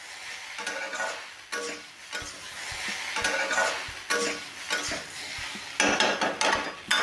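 Metal spatula scraping and clinking against a kadai while vegetables fry with a sizzle, in strokes about once a second, with louder metal clanks near the end.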